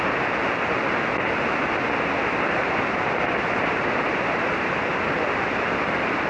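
Steady static hiss from a ham radio receiver on 40-metre single sideband (7.188 MHz) with no station coming back, its high end cut off by the receive filter. A faint click about a second in.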